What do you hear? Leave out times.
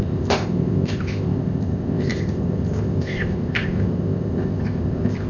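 Eating by hand: faint wet mouth smacks and chewing clicks, scattered irregularly, over a steady low hum.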